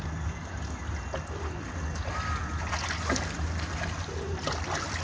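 A low steady rumble with a few small water splashes where turtles and fish crowd the surface, and faint chirps.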